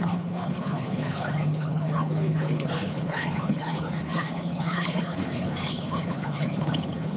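Bus engine droning steadily in the cabin, a low hum under the chatter of children talking around it.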